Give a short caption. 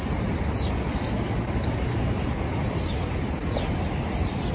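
Small birds chirping, many short high calls, over a steady low rumble.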